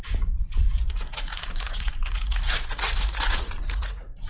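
Hands rapidly handling a stack of Donruss Optic trading cards: a quick, irregular run of dry clicks and slides of card against card.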